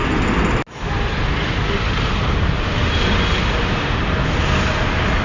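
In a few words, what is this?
traffic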